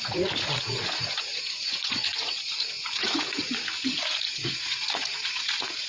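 Scattered short calls and grunt-like voice sounds from a group of people carrying a patient on foot through mud, over a hissy outdoor background with occasional clicks and sloshing.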